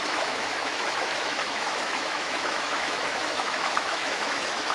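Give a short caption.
Shallow water of a small rocky creek running over and between stones, a steady, even sound with no breaks.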